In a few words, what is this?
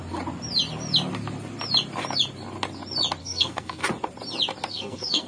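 bird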